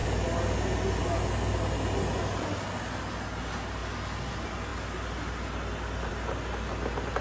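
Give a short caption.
Refrigeration condensing unit running: a steady hum from the hermetic compressor under the whir of the condenser fan.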